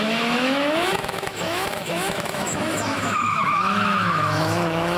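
A car being drifted: its engine revs hard, rising sharply in pitch at the start, then dropping and revving up and down, while the rear tyres squeal as they spin and slide, loudest about three to four seconds in.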